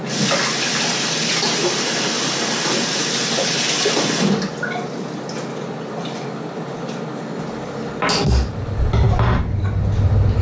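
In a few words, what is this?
water tap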